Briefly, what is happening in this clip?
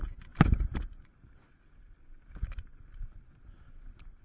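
Mountain bike running fast down a rough dirt trail.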